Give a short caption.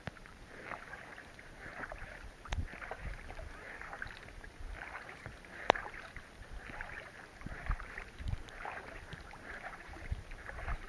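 Kayak paddle strokes splashing in an irregular rhythm over rain falling on the lake, with a few sharp taps and wind rumbling on the microphone.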